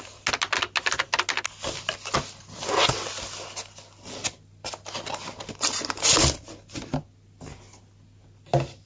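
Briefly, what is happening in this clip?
Unboxing a cassette player: clear plastic bags crinkling and tearing while the box and polystyrene insert are handled, in irregular rustling bursts with pauses and a few sharp knocks.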